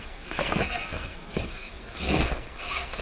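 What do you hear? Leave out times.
Axial SCX24 micro RC crawler climbing over logs and rocks: its small electric drive motor and gears whir in short spurts as the throttle is blipped, with the tires scraping and clattering on the obstacles.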